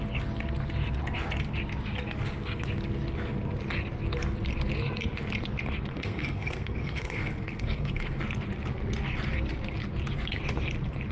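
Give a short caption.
Two cats chewing and smacking on wet food at close range: a run of small irregular wet clicks, over a steady low background hum.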